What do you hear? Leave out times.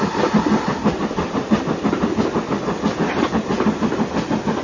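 Dubbed sound of a steam locomotive hauling a train at a steady pace, with a regular beat of exhaust chuffs and wheels clicking over rail joints.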